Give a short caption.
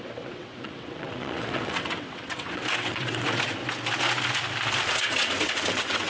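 Small portable cement mixer running, a batch of concrete and gravel churning and rattling in its turning drum over a low motor hum.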